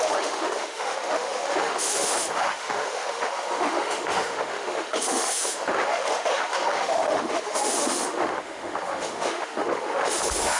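Mumbai suburban electric local train running at speed, heard from its open doorway: a steady rumble and rattle of wheels on the rails, with a high hiss that comes and goes every two to three seconds.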